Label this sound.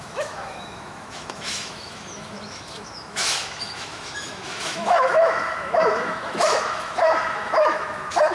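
dog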